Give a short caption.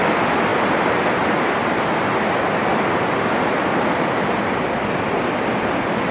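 Waterfall water rushing down rock cascades into a pool, a steady even rush with no distinct events.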